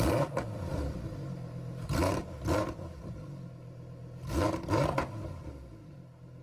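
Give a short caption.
Lamborghini Huracán Sterrato's naturally aspirated V10 idling steadily.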